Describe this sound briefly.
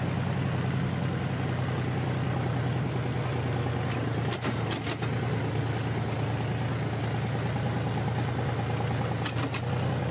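Tractor engine running steadily at a constant speed under load.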